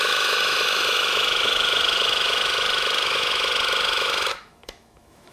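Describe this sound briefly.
An ear irrigation machine's pump runs steadily while it flushes warm water through the tip into the ear canal to wash out wax.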